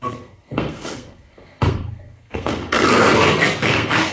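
Tall rubber boots knocking on a parquet floor and a wooden bootjack a few times, then a scuffing and rubbing of the boots against the jack near the end.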